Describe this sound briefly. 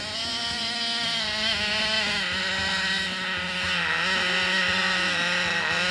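RC snowmobile's motor and track drive whining, the pitch rising and falling again and again as the throttle is worked.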